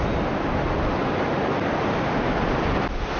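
Steady rush of wind and surf, with wind rumbling on the microphone.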